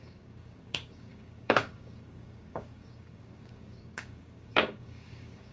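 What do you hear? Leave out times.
Pens being handled on a tabletop: about five short, sharp clicks and taps.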